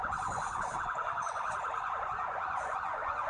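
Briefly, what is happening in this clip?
Several emergency-vehicle sirens sounding at once, their fast-warbling yelp and wail tones overlapping steadily.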